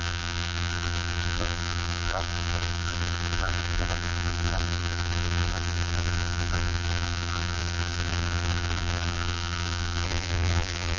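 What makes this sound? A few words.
plastic bag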